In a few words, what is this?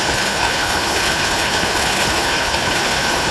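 car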